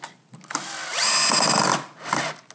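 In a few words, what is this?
cordless drill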